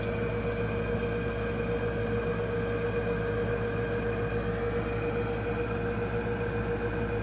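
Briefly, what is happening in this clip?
Steady hum with a soft hiss of an aquarium air pump running a sponge filter.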